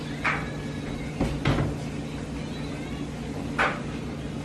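A handful of short, sharp knocks and clacks, about six spread irregularly, over a steady low household hum.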